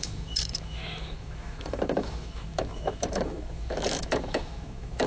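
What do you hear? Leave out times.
Ratchet and 10 mm socket tightening headlight mounting screws, clicking in short irregular runs, with small clinks of hand tools.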